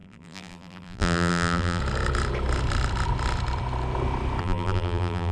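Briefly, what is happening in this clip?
The scooter's seat is pressed down and latches shut with a sharp click.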